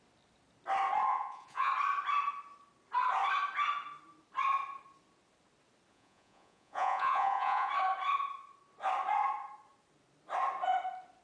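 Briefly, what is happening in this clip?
Four-week-old Miniature Schnauzer puppy barking in high-pitched yaps, repeatedly, in short runs of two or three with pauses between.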